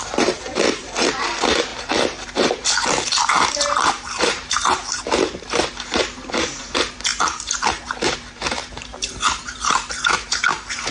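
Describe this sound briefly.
Hard ice chunks being bitten and crunched between the teeth: a dense, irregular run of sharp cracks and crunches, many close together.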